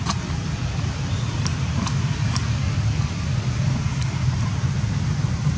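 Steady low rumble of outdoor background noise, with four short faint clicks in the first three seconds.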